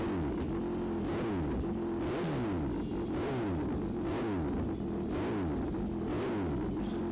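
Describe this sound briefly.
Kawasaki Z900's inline-four revved hard again and again through an aftermarket Austin Racing carbon slip-on exhaust, the pitch climbing and dropping with each blip of the throttle. Sharp pops and bangs come on the overrun as the exhaust spits flames.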